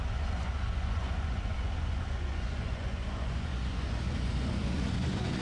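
Brabus-tuned 4.0-litre twin-turbo V8 of a Mercedes-Benz G 550 4x4² running at low speed with a deep, steady rumble as the truck creeps off, getting louder near the end.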